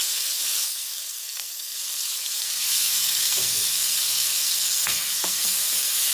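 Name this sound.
frying food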